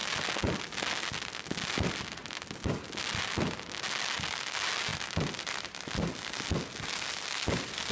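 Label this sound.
fireworks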